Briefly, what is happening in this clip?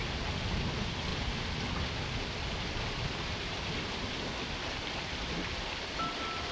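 Steady rain falling in a thunderstorm, with rolls of thunder.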